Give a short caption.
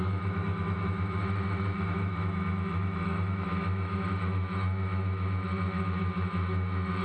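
DJI Phantom quadcopter's electric motors and propellers buzzing steadily in flight, heard close up from a camera mounted on the drone.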